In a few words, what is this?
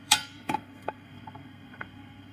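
plate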